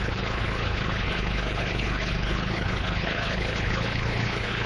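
Kohler Courage 19 hp engine on a Craftsman LT2000 riding mower running steadily, shortly after a cold start following months of sitting.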